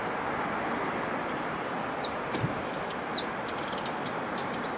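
Steady outdoor wind-and-water noise on an open shore, with a few faint, short high bird chirps and ticks scattered through the second half.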